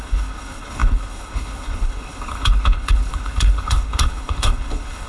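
Sharp plastic clicks and light handling knocks as a plastic inline filter is hand-tightened onto a Shurflo water pump's inlet. There are about seven clicks, mostly in the second half, in an irregular run.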